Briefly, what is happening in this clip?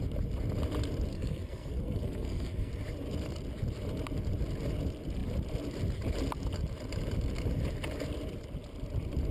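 Mountain bike descending rough dirt singletrack: steady wind buffeting on the action camera's microphone and a low rumble, with scattered sharp clicks and rattles from the bike over bumps.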